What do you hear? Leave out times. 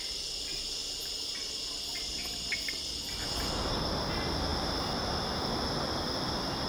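Insects shrilling in a steady, high, unbroken drone.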